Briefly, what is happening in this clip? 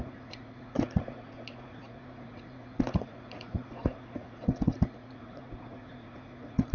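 Computer mouse clicking at irregular intervals, some clicks in quick pairs and clusters, over a steady low hum.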